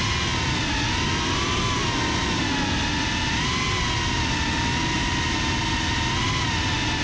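FPV quadcopter's electric motors and propellers whining in flight, the pitch wavering gently up and down with throttle, over a steady low rumble.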